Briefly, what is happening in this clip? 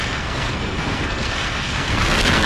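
Heavy wind buffeting the microphone over the rush of water along a Montgomery 17 sailboat's hull as it sails at speed, loud and nearly constant.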